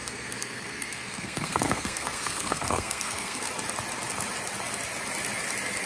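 Model train of Atlas NJ Transit bi-level passenger cars rolling along sectional track: faint, irregular clicking of the small metal wheels over the rail joints over a light hiss, growing slowly louder toward the end.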